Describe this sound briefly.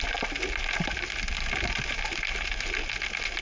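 Underwater reef ambience heard through a camera in the water: a dense, irregular crackle of many small clicks over a steady low hum.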